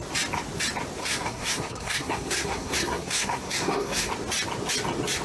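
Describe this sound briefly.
Small finger-pump spray bottle misting water onto wet watercolour paper.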